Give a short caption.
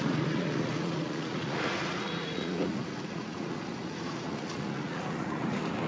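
Steady street traffic drone of passing vehicles, with thin plastic carrier bags rustling as foam food boxes are slipped into them and lifted.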